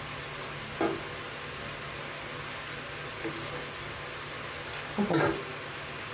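Food sizzling steadily in a frying pan while it is stirred, with a sharp knock of a utensil on the pan about a second in and a louder clatter a little after five seconds.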